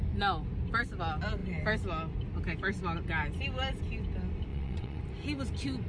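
A woman talking over the steady low rumble of road and engine noise inside a moving car's cabin.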